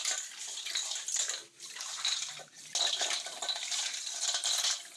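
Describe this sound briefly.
Wet stones clattering and knocking against a stainless steel colander as they are rubbed and turned by hand under a running kitchen tap, with the water splashing through.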